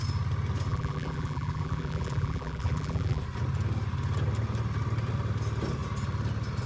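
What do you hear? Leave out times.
Gator utility vehicle's engine running steadily as it drives, with a few light rattles.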